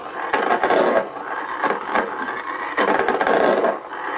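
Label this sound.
electric arc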